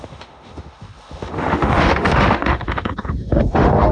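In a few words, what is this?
wind noise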